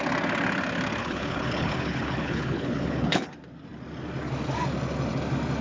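Tractor diesel engine running steadily under load while pulling a plough. About three seconds in there is a sharp knock, and the sound drops away, muffled, for about a second before returning.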